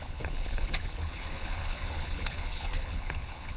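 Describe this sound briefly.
Beta 300RR two-stroke dirt bike engine running under load as the bike climbs a rocky trail, with heavy low wind rumble on the helmet-mounted microphone.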